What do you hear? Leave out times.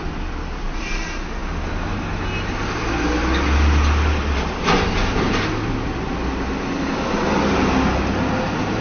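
Inside a heavy truck's cab while driving slowly in town traffic: the diesel engine drones steadily, its low rumble swelling a few times, with road and traffic noise around it.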